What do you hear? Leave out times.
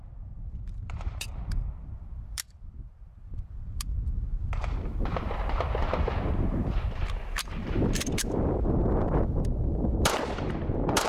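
Steyr M9-A2 9mm pistol firing.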